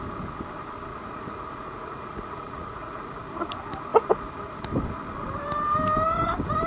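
Chickens calling: a few short clucks about three and a half seconds in, then a longer drawn-out call that rises slightly in pitch around five and a half seconds in.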